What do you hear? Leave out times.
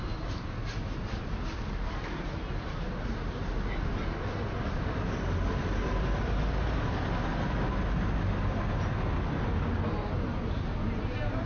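Busy shopping-street sidewalk ambience.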